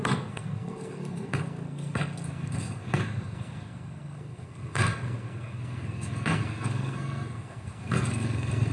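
Sharp thuds of a football being kicked and bouncing, about nine at irregular intervals of a second or two, over a low steady hum that grows louder near the end.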